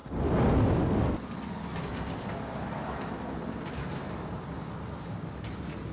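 Red-hot forged steel bow shackles plunged into an oil quench tank: a sudden loud rush as they hit the oil, lasting about a second, then a steady seething and churning as the hot steel boils the oil and the surface burns.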